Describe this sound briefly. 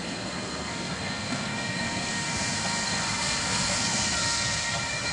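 Union Pacific 844, a 4-8-4 steam locomotive, sounding its chime whistle in three blasts with brief breaks between them, the first shorter than the other two. The steady rumble and hiss of the passing train runs under it and continues after the whistle stops.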